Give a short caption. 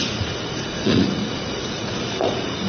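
Scattered light knocks and clinks of a bowl and kitchen utensils against a baking tray as bread batter is poured out and spread, about nine separate taps.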